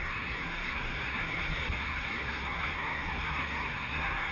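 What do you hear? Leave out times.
Steady wind and road noise over a bicycle-mounted action camera's microphone while riding in traffic, with a vehicle engine humming faintly underneath.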